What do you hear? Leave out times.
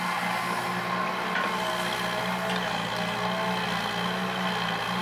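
Hitachi EX120 hydraulic excavator's diesel engine running steadily under load while digging and dumping soil. A whine above the engine note shifts in pitch as the arm and bucket move, and there are about six sharp knocks.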